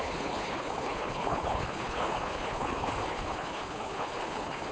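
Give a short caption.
Steady wash of sea surf breaking over rocks.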